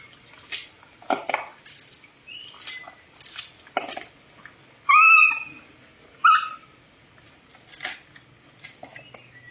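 A baby monkey gives two short, high calls about five and six seconds in, the first the loudest sound here. Around them, sharp clicks and scrapes of a knife cutting kernels off a fresh corn cob, the kernels dropping into a plastic bowl.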